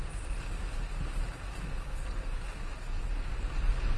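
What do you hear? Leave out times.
A car driving through heavy rain, heard from inside.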